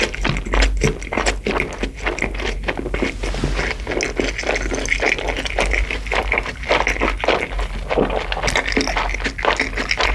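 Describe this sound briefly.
A person chewing mouthfuls of food close to the microphone: continuous wet chewing and smacking with many small crunchy clicks.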